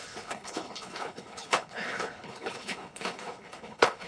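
A postal parcel being pulled open by hand: irregular crackling and rustling of its packaging, with a sharp click about four seconds in.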